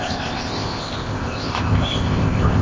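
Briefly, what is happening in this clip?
Small birds chirping: short high calls repeating irregularly over a steady background noise.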